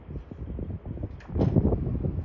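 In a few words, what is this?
wind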